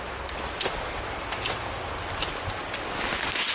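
A few faint, sharp clicks of handling, then near the end a short, harsh, hissing scrape: the 90-degree spine of a carbon-steel bushcraft knife drawn down a ferrocerium rod to throw sparks.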